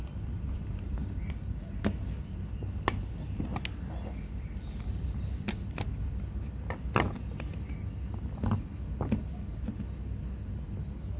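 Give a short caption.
Small screwdrivers prying and clicking at the snap-fit catches of a washing machine's plastic door lock housing. Irregular sharp clicks and taps sound over a steady low hum.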